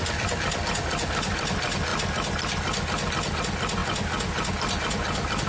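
Homemade Stirling engine generator running at full speed under load, its flywheel mechanism making a faint, fast, even ticking.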